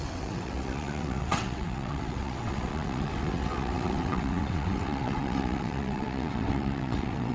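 Streetcar running past at low speed on street-running track: a steady rumble of steel wheels on rail that grows louder as it comes alongside. A sharp click comes about one and a half seconds in.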